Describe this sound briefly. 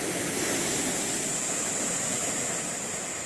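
Lake Ontario waves breaking and washing up on a sand beach.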